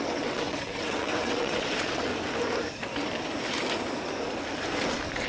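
Mountain bike rolling fast over hard-packed dirt: tyre noise and wind rushing over the bike-mounted camera's microphone, with a few short clicks and rattles from the bike.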